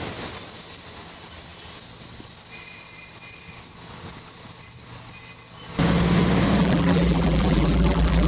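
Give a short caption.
Passenger train running, heard from inside the carriage: steady rolling noise.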